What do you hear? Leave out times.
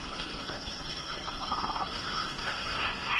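Forest ambience: a steady high hiss with a few short animal calls.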